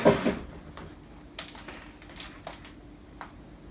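Handling noise: a brief rustling knock at the start, then a few light, separate clicks as small pieces of twisted copper wire are picked up and handled.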